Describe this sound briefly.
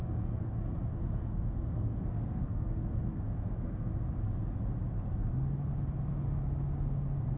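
Toyota Corolla 1.6 Valvematic four-cylinder petrol engine droning steadily, heard from inside the cabin at cruising speed over tyre and road noise.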